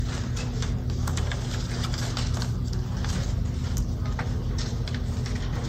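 Paper being folded and cut by hand: light, irregular clicks and rustles over a steady low room hum.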